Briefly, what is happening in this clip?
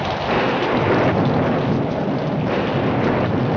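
Thunderstorm on a film soundtrack: heavy steady rain with four loud thunder crashes.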